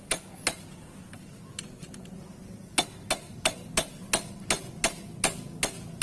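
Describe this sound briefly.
Hammer tapping a punch or screwdriver held against a motorcycle's centrifugal clutch assembly.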